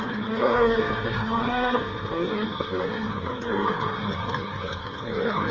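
Snowmobile engine revving up and down under load in deep powder, its pitch rising and falling about once a second as the throttle is worked.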